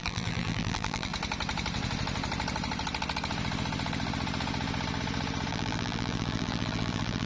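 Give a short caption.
Single-cylinder diesel engine driving a trailer-mounted circular sawmill.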